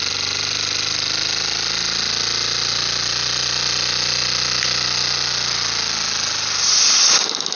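Lego vacuum engine (one cylinder with two opposed pistons) running on vacuum-cleaner suction: a fast, steady clatter over the hiss of drawn air. About seven seconds in there is a brief louder rush of air, then the clatter slows into separate clicks that die away as the engine coasts down.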